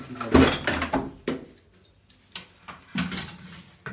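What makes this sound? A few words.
drill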